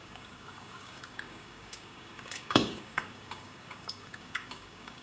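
Light scattered clicks and taps of a steel funnel against the glass neck of a bottle as thick pumpkin juice is poured in, with one louder knock nearly three seconds in.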